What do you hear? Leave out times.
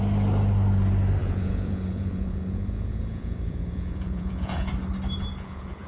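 A slow-moving freight train with a diesel locomotive running.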